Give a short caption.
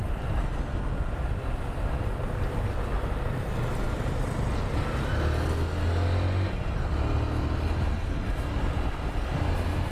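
Honda CG 150 Fan motorcycle's single-cylinder engine running while riding at speed, mixed with a steady rush of wind and tyre noise.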